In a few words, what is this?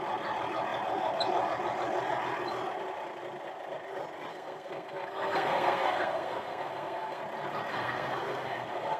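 forklift engine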